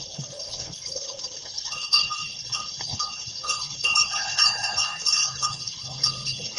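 Farmyard animal sounds among cattle: a steady high chirring with short chirps repeating throughout, and a brief wavering call about four seconds in.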